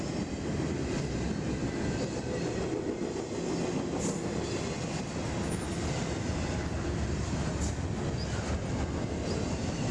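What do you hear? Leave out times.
Double-stack intermodal container train of well cars passing close by: steel wheels running on the rails in a steady, loud rumble, with a faint high squeal wavering over it.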